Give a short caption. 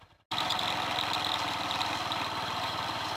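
Motorcycle engine running steadily, heard from the rider's seat.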